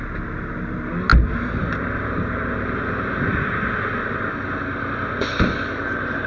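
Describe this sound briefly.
Steady engine and road-traffic noise around a fire rescue truck, broken by several sharp knocks and clunks.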